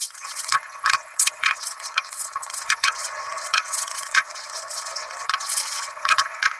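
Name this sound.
spray can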